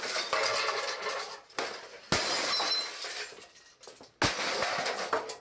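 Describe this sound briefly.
An old CRT all-in-one computer being stomped and kicked apart: its screen glass shatters and its plastic case cracks, with shards crunching and scattering underfoot. The smashing comes in loud bouts broken by short pauses.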